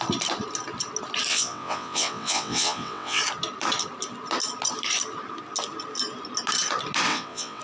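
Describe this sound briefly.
Hand mixing a thick rice-flour batter in a plastic bowl: irregular clicks, taps and soft scrapes of fingers working the batter against the bowl.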